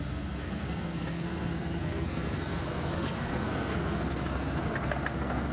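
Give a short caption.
2019 Volvo ECR88D compact excavator's diesel engine running steadily while the machine swings and works its boom hydraulics.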